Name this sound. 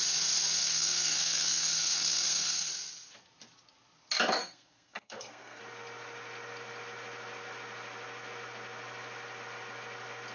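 lathe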